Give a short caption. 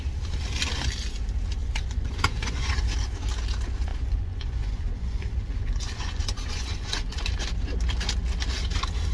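A person chewing and crunching crunchy food with their mouth close to the microphone, many short sharp crunches scattered through the chewing. A steady low hum from the car cabin runs underneath.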